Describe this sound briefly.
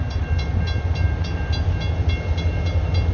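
Railroad crossing bell ringing in a steady, rapid run of strikes while the crossing's gates are down, over a loud low rumble.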